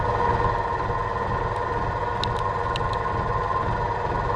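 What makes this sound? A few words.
meat grinder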